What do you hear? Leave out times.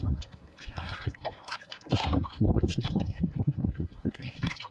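Choppy seawater sloshing and slapping against the hull of a small wooden outrigger boat, in irregular splashes.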